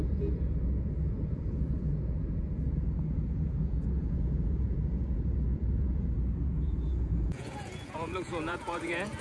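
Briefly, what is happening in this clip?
Steady low rumble of a car driving, engine and road noise heard from inside the cabin.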